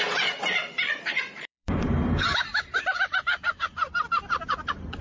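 A woman laughing; then, after a brief cut-out and a short low rumble, a rapid, high-pitched cackling laugh in evenly repeated pulses, about six a second.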